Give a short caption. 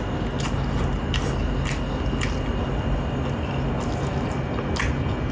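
Close-miked chewing of a mouthful of rice and curry eaten by hand, with frequent short clicks and smacks, over a faint steady hum.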